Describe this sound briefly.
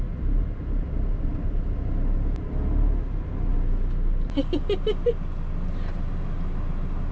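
A Fiat motorhome's diesel engine running low and steady, heard from inside the cab as it is manoeuvred slowly into a parking spot.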